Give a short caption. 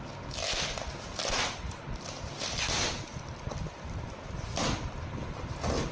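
A cardboard parcel being torn open by hand: about six short tearing and rustling rasps of cardboard, packing tape and plastic wrapping. The first three are the loudest.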